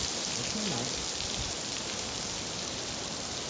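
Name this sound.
rain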